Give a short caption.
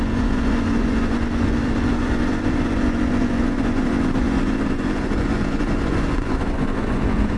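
CSC RX4's 250 cc single-cylinder engine pulling hard through the gears.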